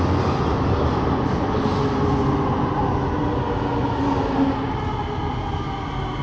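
SMRT C751B metro train heard from inside the carriage as it brakes into the station platform: a steady rumble of wheels and running gear, with a thin electric whine that falls in pitch over the last few seconds as the train slows to a stop.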